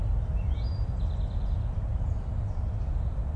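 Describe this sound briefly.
Songbirds singing over a steady low rumble.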